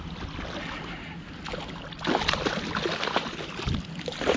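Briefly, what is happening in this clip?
A hooked fish splashing and thrashing at the surface of shallow water as it is played in close.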